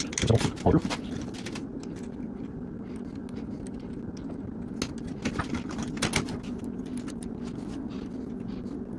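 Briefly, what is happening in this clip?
Light clicks and rattles of the screen-mount hardware being handled and fitted: bolts and the mount's arm pieces knocking against each other and against the rail's end plate.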